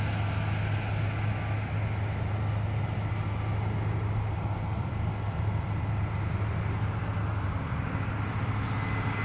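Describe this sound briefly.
Combine harvester and tractor engines running steadily during harvesting, a constant low drone with a thin high whine that comes and goes.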